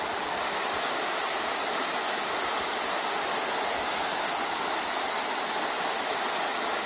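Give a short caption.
River water flowing: a steady, even rush of moving water.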